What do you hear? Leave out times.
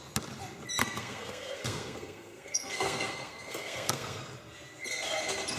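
A basketball being dribbled and bounced on a hardwood sports-hall floor, a quick run of sharp bounces echoing around a large hall, with short high squeaks of sneakers on the floor.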